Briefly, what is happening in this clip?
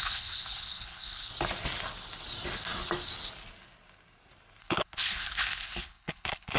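Beaten egg cooking in a hot earthenware ttukbaegi pot over high heat.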